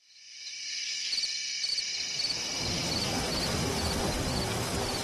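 Crickets chirping faintly in a steady night-time chorus, starting about half a second in.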